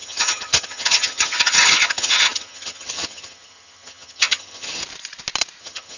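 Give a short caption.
Irregular clicks, taps and small metallic rattles as parts and fasteners are handled and fitted on a sheet-metal media blast cabinet.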